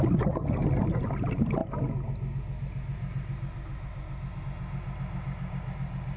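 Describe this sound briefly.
Underwater recording beside a vessel's hull and propeller: a steady low machinery hum with a fine, fast pulse, carried through the water.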